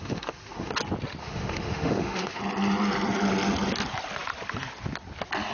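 Fingers rubbing and knocking on the camera close to the microphone, with a steady motor hum that comes in about two and a half seconds in, stops, and starts again near the end.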